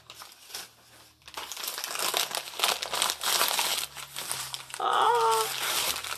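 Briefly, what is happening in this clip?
Wrapping paper crinkling and rustling in irregular bursts as a packed gift item is unwrapped by hand.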